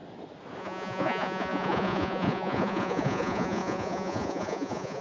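Sea surf washing against a rock ledge: a wave surges in about a second in and the rush of white water runs on, easing off near the end.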